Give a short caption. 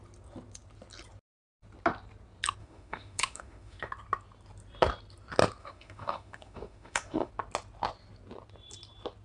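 Close-miked biting and chewing of wet clay paste: a run of sharp, irregular crunches, clicks and mouth smacks.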